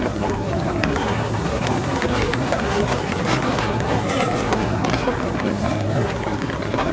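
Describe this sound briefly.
Harley-Davidson V-twin motorcycle engine running steadily at cruising speed, heard from the rider's position, with heavy wind noise buffeting the microphone.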